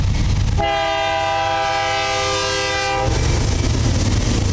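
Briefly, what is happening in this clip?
Diesel freight locomotive horn blowing several blasts.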